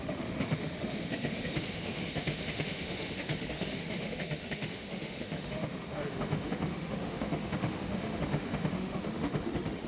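A commuter electric train running past on the tracks below, with a steady rumble and rapid clicking of its wheels over the rail joints, the clicks thickest in the first few seconds.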